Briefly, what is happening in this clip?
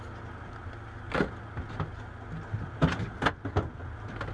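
Plastic traffic cones being lifted, dropped and stacked on the metal deck of a traffic-management truck, a run of irregular knocks and clatters, over the steady low hum of the truck's engine running.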